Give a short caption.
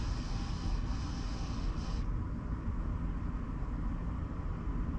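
An old Core 2 Duo laptop running as it boots, giving a steady low hum and rumble with a faint hiss that comes and goes, which the owner thinks may come from a failing hard drive or a disc stuck in the optical drive.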